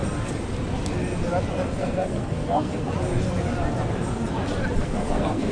Soundscapes > Urban
Champs-Elysees
Street sounds, avenue des Champs-Élysées in Paris, France, April 10, 2025 at around 6:15 PM. Fifteen minutes, recorded at low level to preserve dynamics, no editing or post-processing. Traffic noises, people walking and talking in many languages, heavy pedestrian traffic, rush hour.